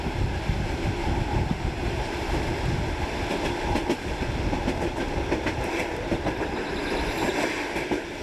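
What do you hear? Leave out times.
Suburban train running on the rails, heard from inside a carriage at an open window: wheels clattering over rail joints under a steady rumble.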